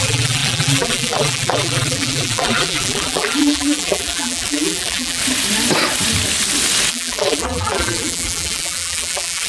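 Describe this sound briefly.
Lemongrass, garlic and chillies sizzling in hot oil in a steel wok, stirred with a metal ladle that clicks and scrapes against the pan.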